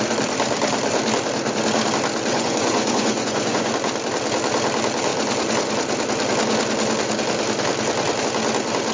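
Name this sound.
embroidery machine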